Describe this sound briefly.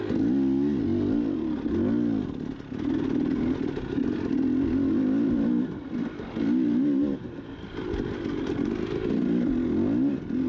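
Off-road motorcycle engine riding an enduro trail, its revs rising and falling constantly with the throttle.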